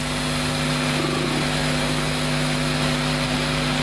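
A steady low hum with an even background hiss, and no voice.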